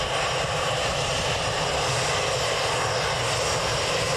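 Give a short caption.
Airbus A319 jet airliner's engines running at taxi power as it taxis past: a steady, loud engine noise with a high whine.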